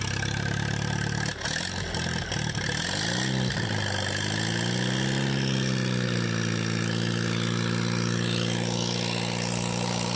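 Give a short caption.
Massey Harris Pony tractor's small four-cylinder gasoline engine starting and settling into a steady run.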